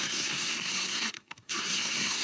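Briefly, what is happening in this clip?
Spiralizer shredding yellow zucchini into noodles.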